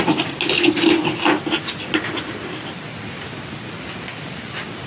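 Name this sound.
fox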